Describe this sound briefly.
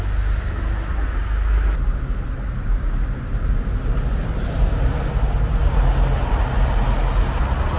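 City road traffic: cars driving past with engine rumble and tyre noise.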